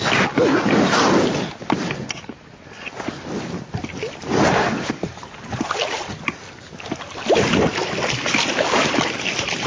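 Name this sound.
boat on water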